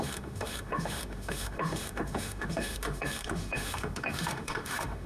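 Ratcheting box-end wrench clicking as it is swung back and forth to run in a 14 mm caliper bracket mounting bolt, a steady string of short clicks about three a second.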